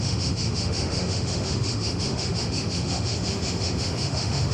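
Insects chirring in a steady, fast, high-pitched pulse, about eight pulses a second, over a faint low hum.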